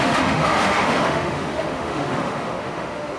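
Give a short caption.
Liebherr 944C hydraulic excavator's diesel engine running steadily under load.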